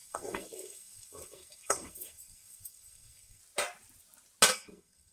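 A metal spoon stirring and scraping brinjal slices frying in an aluminium kadai, with a faint sizzle and several sharp metal clanks. The loudest clank, about four and a half seconds in, is the perforated aluminium lid being set on the pan, after which it goes much quieter.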